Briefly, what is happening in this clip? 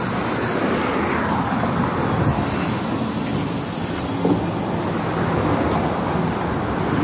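Steady street traffic noise.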